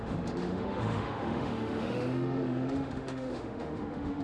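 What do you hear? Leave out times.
Tuned Porsche 996 Turbo's twin-turbo flat-six being driven hard on a track.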